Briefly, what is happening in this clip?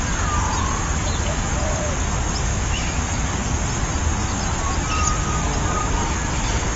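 Wind rumbling on the microphone, with scattered short bird calls and chirps and a faint steady high whine underneath.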